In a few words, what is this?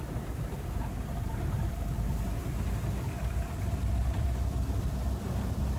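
car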